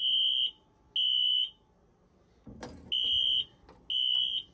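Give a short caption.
Wheelock fire alarm horns sounding in sync in the temporal-three evacuation pattern: three short beeps, a pause, three more, over and over, the building in alarm after a smoke detector magnet test.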